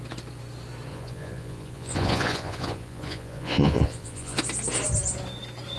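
Wire bird cage being handled, with rustling, scattered clicks and a sharp knock about three and a half seconds in, the loudest sound. A small caged bird gives a quick, very high twittering trill about a second after the knock and a short high chirp near the end.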